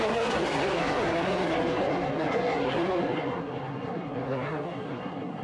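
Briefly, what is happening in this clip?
A formation of KAI T-50B jet trainers flying past with their jet engines running.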